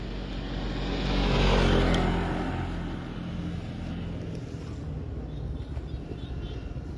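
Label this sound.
vehicle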